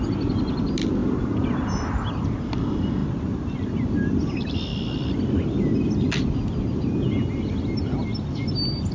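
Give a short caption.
Four sharp metallic clicks from a flintlock pistol's lock, with no shot going off, over light birdsong.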